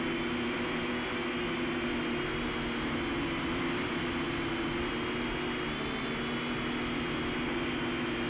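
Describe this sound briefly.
Syma X5C quadcopter's four small brushed motors and propellers whining steadily in flight, heard loud and close through the drone's own onboard camera. Several high tones waver slightly in pitch as the motor speeds shift.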